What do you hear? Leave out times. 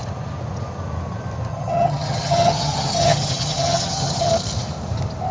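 RC drift car's motor whining in repeated bursts of throttle, the pitch rising a little in each burst.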